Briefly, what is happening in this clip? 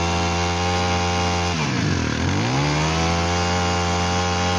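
Honda GX25 four-stroke brush cutter engine running smoothly.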